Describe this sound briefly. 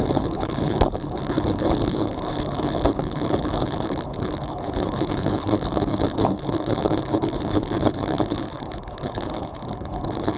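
Wind rushing over a bike-mounted action camera's microphone along with tyre and road noise from a road bike descending at about 30 km/h, with many small knocks and rattles throughout.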